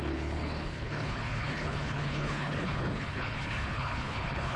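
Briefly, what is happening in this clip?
Yamaha XSR125's single-cylinder four-stroke engine under way.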